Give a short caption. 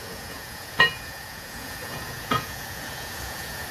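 Paratha flatbread frying on a nonstick tawa, a steady sizzle, with scattered sharp clicks of a spatula tapping and scraping the pan as the bread is pressed and turned.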